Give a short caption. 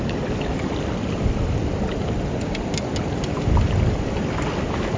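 Steady rush of river water flowing below a dam spillway, with a few light clicks and knocks scattered through it.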